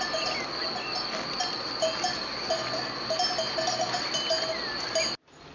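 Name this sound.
bell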